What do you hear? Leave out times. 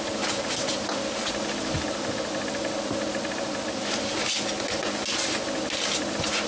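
Soft rustling and small crackles of a slow-rising polyurethane foam donut squishy being squeezed and kneaded by hand.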